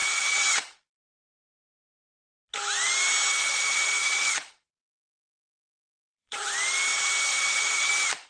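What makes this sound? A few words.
power drill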